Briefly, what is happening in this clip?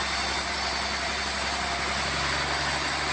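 Large band sawmill running steadily while it saws lengthwise through a big trembesi (rain tree) log. It makes a continuous machine hum, and a high hiss comes and goes a few times.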